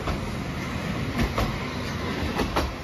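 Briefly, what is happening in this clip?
Hiroden Green Mover articulated low-floor tram passing.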